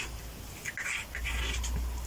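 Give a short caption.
Metal palette knife dragging and scraping acrylic paint across the painting surface: faint, scratchy rasping in spells of quick repeated strokes.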